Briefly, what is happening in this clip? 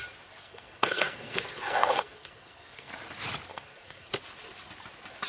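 Steel brick trowel scraping wet mortar and knocking hollow clay bricks into place: scattered clicks and short scrapes.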